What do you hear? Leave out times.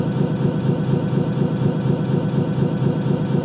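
Servonaut sound module in an RC Scania R620 model truck playing a simulated truck diesel engine: a short burst and a brief pause.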